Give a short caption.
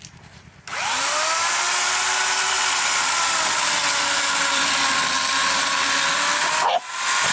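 Buzzsaw engine idling low.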